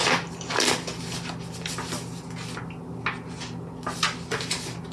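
Tarot cards being handled and shuffled: a brief rustle, then a sharp slap of cards about half a second in, followed by a few light ticks.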